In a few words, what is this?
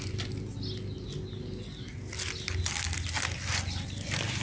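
dry leaves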